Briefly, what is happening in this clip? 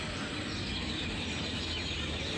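Dawn outdoor ambience: many birds chirping and calling together in a dense chatter, over a low steady rumble.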